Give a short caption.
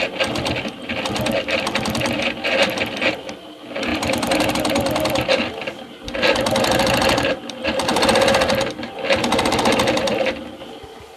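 Longarm quilting machine stitching, its needle going at a fast, even rate in several short runs with brief pauses between them.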